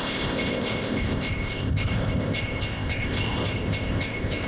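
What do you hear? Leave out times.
Double-stack intermodal container well cars rolling past on steel rails: a steady low rumble with rapid, continuous wheel clicks, and a faint steady high whine running underneath.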